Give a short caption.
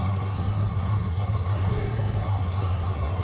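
Honda ST1300 Pan-European's V4 engine running steadily under way, heard as a loud, even low drone.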